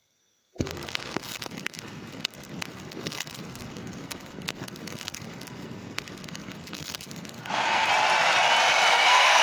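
Stylus crackle and pops with surface noise from a vinyl LP's lead-in groove, starting about half a second in. Near the end the live album's crowd applause and cheering comes in louder.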